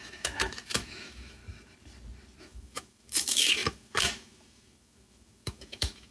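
Cardboard trading cards flipped through by hand, each slid off the front of the stack onto the back: a few soft flicks and slides, loudest in a short cluster about halfway through.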